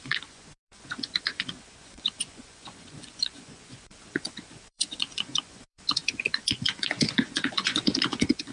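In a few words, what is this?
computer keyboard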